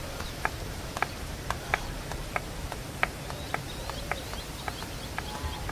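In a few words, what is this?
taps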